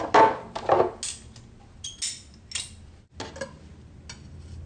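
Kitchen knife clacking on a wooden cutting board as a garlic clove is cut in half, then a metal garlic press being handled and loaded. Several sharp knocks and clicks over the first three seconds, then only a few light ticks.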